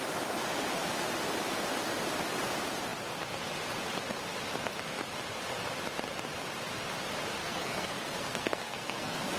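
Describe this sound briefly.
Rushing floodwater from creeks in spate, including a creek gushing out of a large culvert, and turbulent river rapids near flood crest. It is a steady roar of churning water that changes abruptly in loudness a few times.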